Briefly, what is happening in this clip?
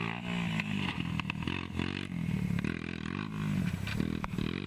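Honda 250EX quad's single-cylinder four-stroke engine, fitted with a Wiseco piston, revving up and down repeatedly as the ATV is ridden hard.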